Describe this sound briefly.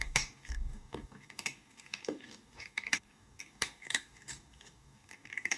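Cats chewing crunchy treats fed from the hand: a long irregular run of sharp crunches.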